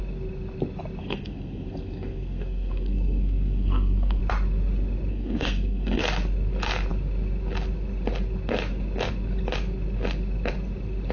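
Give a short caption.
Close-miked crunching bites and chewing of dry edible chalk (Vasilpolye chalk): sharp crisp cracks scattered throughout.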